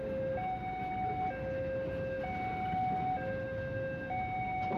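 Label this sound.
siren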